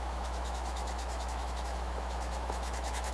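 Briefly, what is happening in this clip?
Colored pencil scratching on paper in many quick, short shading strokes, over a steady low hum.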